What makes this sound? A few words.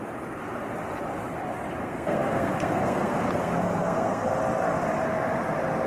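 train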